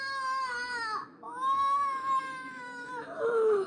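A small boy crying in long, high wails: one breaks off about a second in, a second long wail follows after a breath, and a shorter, lower cry comes near the end. He is crying over his foot, which is bleeding.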